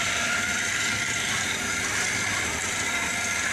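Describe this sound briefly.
Thymio II educational robot's small geared wheel motors whirring steadily as it drives along a line-following track.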